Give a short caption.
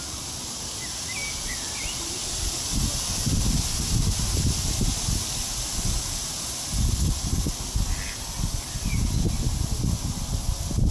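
Outdoor ambience.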